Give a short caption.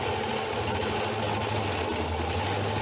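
A few faint clicks of handling.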